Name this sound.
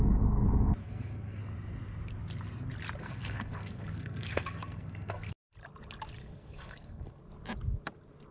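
wind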